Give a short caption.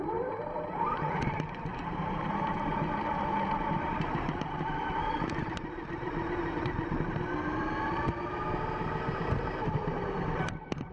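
Traxxas X-Maxx electric RC monster truck driving, heard from a camera mounted on it: the motor and gears whine, rising and falling in pitch with the throttle, over the rumble of the tyres, with a few sharp knocks.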